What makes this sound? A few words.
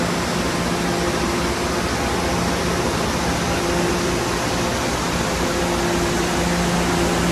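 commuter train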